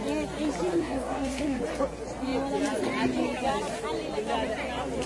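Chatter of several women talking over one another, their voices overlapping with no pause.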